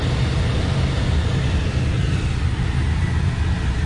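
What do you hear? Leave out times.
Steady low rush of air streaming past a glider's cockpit in flight.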